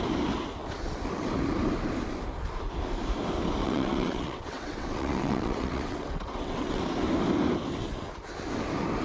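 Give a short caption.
Coiler Nirvana alpine snowboard carving groomed snow.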